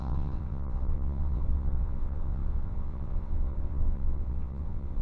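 Car driving, with a steady low road and engine rumble heard from inside the cabin.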